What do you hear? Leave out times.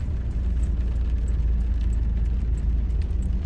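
Car cabin noise while driving in the rain: a steady low rumble of engine and tyres on the wet road, with a few faint clicks.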